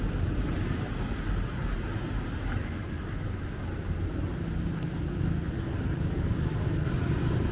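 Street traffic noise: a steady low rumble of passing vehicles, with no single event standing out.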